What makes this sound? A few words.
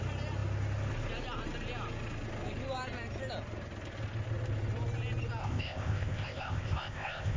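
tractor engine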